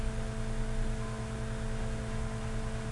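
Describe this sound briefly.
Steady electrical hum: several fixed tones over a low rumble and faint hiss.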